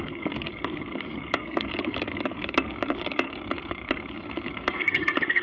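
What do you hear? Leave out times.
Mountain bike rattling over rough grass, with wind on the camera microphone and irregular clicks and knocks from the bumps.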